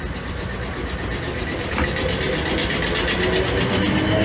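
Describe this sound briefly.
South Western Railway suburban electric multiple unit pulling away from the platform, its running noise growing steadily louder, with a few sharp clicks from the wheels.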